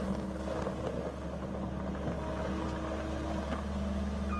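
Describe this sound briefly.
Case SR175 skid steer's 2.2-litre four-cylinder turbo diesel running steadily as the machine drives about.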